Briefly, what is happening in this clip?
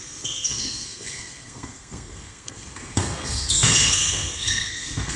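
Indoor football in a sports hall: the ball being kicked and bouncing in irregular echoing thuds, with short high squeaks of trainers on the hall floor.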